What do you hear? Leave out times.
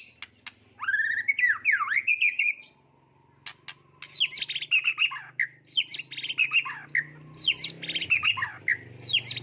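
White-rumped shama (murai batu) singing in a cage.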